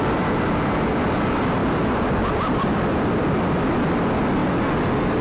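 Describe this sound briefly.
Motorcycle riding at a steady cruise: a low engine tone under heavy, constant wind rush on the microphone.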